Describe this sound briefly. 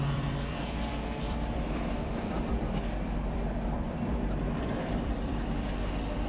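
Bus engines and road noise at highway speed heard from inside a following bus's cabin: a steady low rumble that includes the growling ('ngorok') aftermarket exhaust of the bus just ahead.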